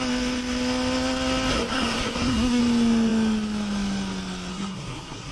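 Motorcycle engine running under way over wind and road noise; its note holds fairly steady, then falls in pitch from about two seconds in as the bike slows.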